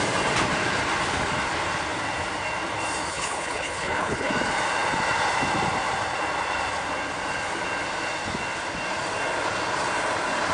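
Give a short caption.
Freight train passing, led by two NR class diesel-electric locomotives.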